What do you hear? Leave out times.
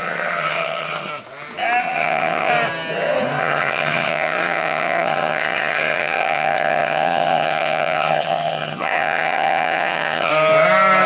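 A flock of sheep bleating: many voices overlap almost without pause.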